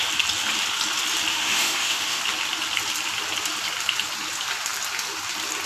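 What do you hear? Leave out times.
Raw potato fries coated in gram flour sizzling in a frying pan of hot oil.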